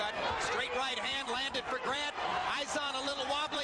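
A man's voice talking throughout, over the arena background, with a few short sharp knocks.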